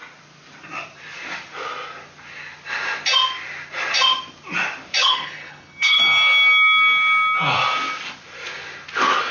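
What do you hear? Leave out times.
A man breathing hard while exercising.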